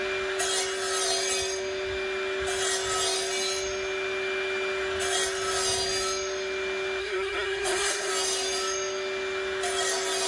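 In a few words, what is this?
miter saw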